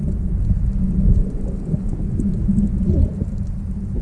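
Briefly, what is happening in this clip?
Underwater ambience heard through a submerged camera: a low, muffled rumble of moving water.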